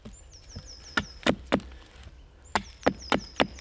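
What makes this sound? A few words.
hatchet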